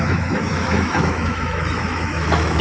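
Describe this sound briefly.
Excavator's diesel engine running steadily, mixed with passing highway traffic.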